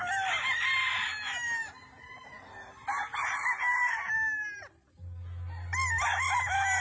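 Gamefowl roosters crowing, three crows in turn, each a drawn-out call that falls in pitch at the end. A steady low hum comes in underneath about halfway through.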